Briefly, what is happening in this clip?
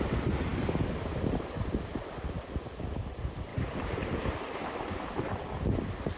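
Wind buffeting the microphone over waves breaking on the shore, in uneven gusts.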